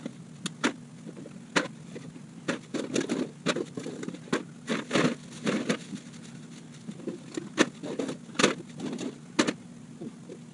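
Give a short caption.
Aluminium cans and a plastic trash bag being handled: irregular sharp clatters, clicks and crinkles throughout, over a steady low hum.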